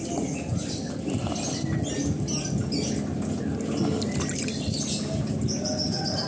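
Scattered small wet clicks and splashes of water.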